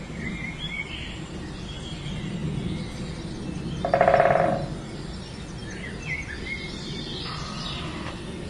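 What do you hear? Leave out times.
Small wild birds chirping and tweeting here and there over a steady low rumble.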